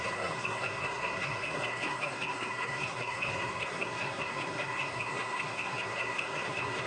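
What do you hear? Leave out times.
Bridgeport vertical milling machine running, with its spindle and fly cutter spinning.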